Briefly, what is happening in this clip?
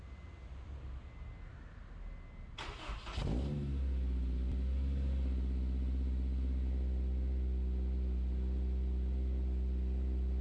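Honda S2000's four-cylinder engine, breathing through a decat pipe, aftermarket header and Amuse R1 Titan exhaust, being cold-started.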